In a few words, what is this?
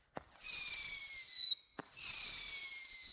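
firework battery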